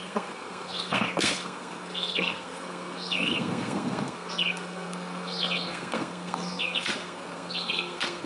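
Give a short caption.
Honeybees buzzing around open hives, a steady low hum.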